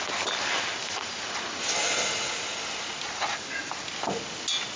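Sawn boards being shifted and set on the steel bed of a band sawmill: scattered wooden knocks and taps, about six, the loudest near the end, with a short soft scrape about one and a half seconds in.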